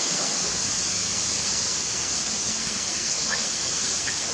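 Steady outdoor background hiss, with two faint brief chirps near the end.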